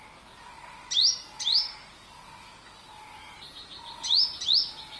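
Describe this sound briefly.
Olive-backed sunbird calling.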